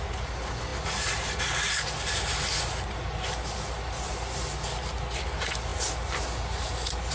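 Paper pages and cards of a handmade journal rustling and sliding under the hands as they are lifted and turned, with a few faint ticks.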